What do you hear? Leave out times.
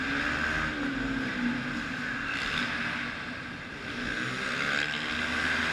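Small supermoto motorcycle engine heard from on board, its revs rising and falling again and again as the rider accelerates and backs off around a tight track.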